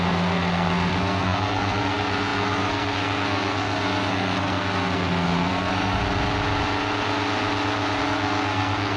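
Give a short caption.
Paramotor engine and propeller running steadily in flight.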